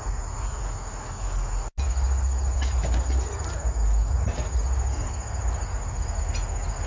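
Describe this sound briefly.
Steady high-pitched chirring of crickets.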